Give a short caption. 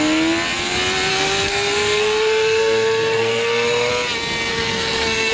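Race motorcycle engine at full track pace.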